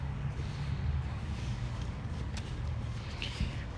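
Steady low rumble of outdoor background noise, with a faint brief rustle about three and a half seconds in.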